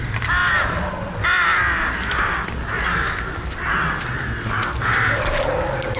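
Crows cawing, a run of harsh caws about once a second, with a sharp click near the end.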